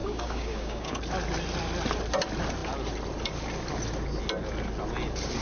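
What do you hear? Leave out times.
Steady low rumble aboard a boat at sea, with wind on the microphone.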